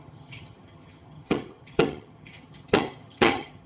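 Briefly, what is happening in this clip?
Orange soft-faced mallet striking a steel transmission pump, seven dull knocks in groups of two and three, tapping it down to seat it in the 32RH transmission's aluminum case.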